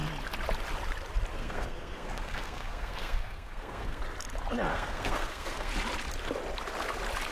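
Surf washing and splashing over jetty rocks, with wind buffeting the microphone in a steady low rumble.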